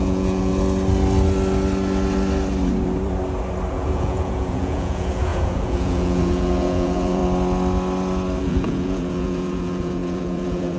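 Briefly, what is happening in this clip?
BMW S1000RR inline-four with an Arrow titanium full exhaust, running alongside at steady cruising speed, with a few brief dips and rises in engine pitch.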